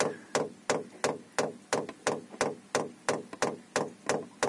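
Electric fuel dosing pump of a Chinese-made diesel air heater ticking steadily, about three clicks a second, as it primes the fuel line to drive out air bubbles.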